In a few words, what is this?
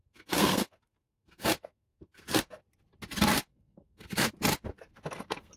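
cordless drill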